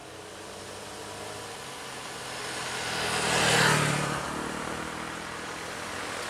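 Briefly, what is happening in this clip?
Road vehicles driving slowly past close by: engines running and tyres on the road.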